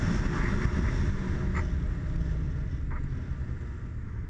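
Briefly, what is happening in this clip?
Snowmobile engine running at speed along a snow trail.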